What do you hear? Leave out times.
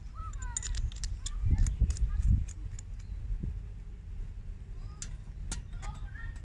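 Small metal parts of an antique brass spirit stove clinking and clicking as they are handled, screwed and set down, in several short clusters over a steady low rumble.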